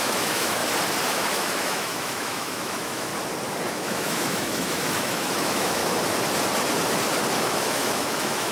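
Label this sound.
ocean waves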